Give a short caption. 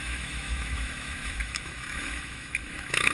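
Dirt bike engine heard from the rider's own bike, its revs rising and falling over and over as it is ridden along a rough trail.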